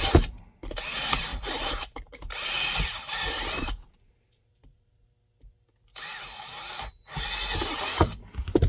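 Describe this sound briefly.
Power drill with a 1/4-inch bit boring rivet holes through a kydex holster, in bursts.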